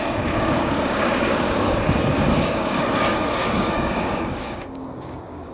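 A low-flying aircraft passing close overhead, a loud, even rushing engine noise. It fades away about four and a half seconds in, leaving quieter outdoor background with a few faint bird chirps.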